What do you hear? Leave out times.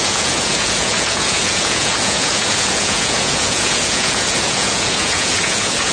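Heavy downpour: dense rain falling steadily on bare earth, puddles and foliage.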